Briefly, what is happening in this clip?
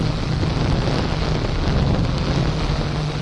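Strong wind rushing across the microphone, swelling and easing, over the steady low hum of a quadcopter drone's propellers.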